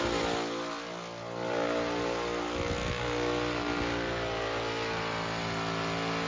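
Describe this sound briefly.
Burnout car's engine held at high revs with its rear tyres spinning against the pavement, in a long continuous burnout, with a few brief drops in revs along the way.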